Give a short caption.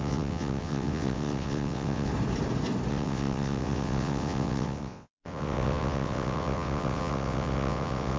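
Bizon Z056 combine harvester's six-cylinder diesel running steadily under load while cutting and threshing triticale: an even engine drone under the rattle of the header and threshing gear.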